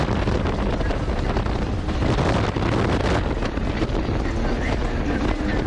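Heavy wind buffeting the microphone over the steady running of a Kawasaki STX-160 jet ski and the rush of water under its hull while underway.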